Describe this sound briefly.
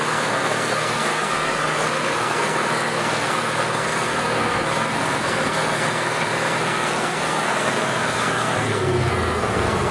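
KamAZ 6x6 truck's diesel engine held at steady high revs while its rear wheels spin on the asphalt in a burnout, over a dense hiss of scrubbing tyres.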